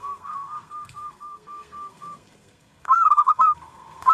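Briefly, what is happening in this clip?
Zebra dove (perkutut) cooing in its clear, flute-like voice. It starts with a softer, quick run of even notes.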